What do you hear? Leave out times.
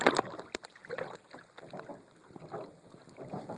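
Water sloshing and splashing around a pedal-driven kayak, with scattered irregular knocks and clicks.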